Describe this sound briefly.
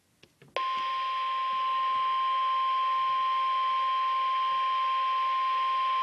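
NOAA Weather Radio's 1050 Hz warning alarm tone through a Reecom weather radio's speaker.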